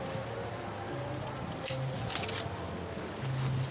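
Hand pruning shears snipping an avocado budwood shoot from the tree: one sharp snip about two seconds in, then a few softer clicks.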